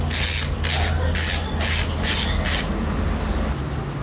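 Six short, even bursts of hiss, about two a second, stopping a little before the end.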